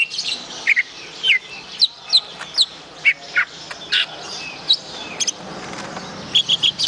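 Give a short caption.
Caged songbirds singing.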